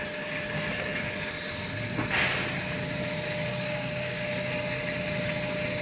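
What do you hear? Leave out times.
Toilet paper production line machinery running with a steady hum and a high whine.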